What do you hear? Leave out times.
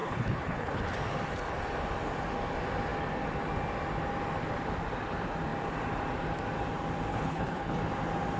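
Boeing 737-300's CFM56-3 turbofan engines on landing approach: a steady jet noise with a high whine.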